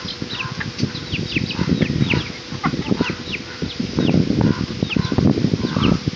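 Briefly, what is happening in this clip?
Farmyard fowl calling: a steady stream of short clucks and chirps from a mixed flock of chickens, guinea fowl and turkeys.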